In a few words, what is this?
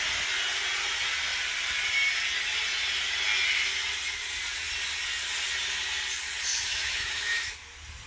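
angle grinder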